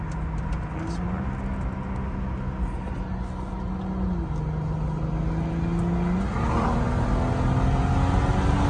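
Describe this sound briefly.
BMW X3 xDrive35i's N55 turbocharged inline-six, breathing through an aftermarket AFE dry air filter, heard from inside the cabin while driving, over road and tyre rumble.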